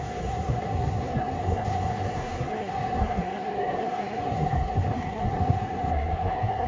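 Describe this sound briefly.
Electric wood lathe running steadily with a constant motor whine, the wooden workpiece spinning in the chuck.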